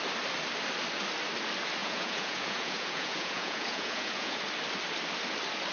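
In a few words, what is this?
stream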